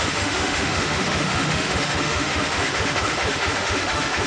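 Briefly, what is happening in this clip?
Band sawmill running steadily, a loud continuous machine noise with a fast mechanical rattle.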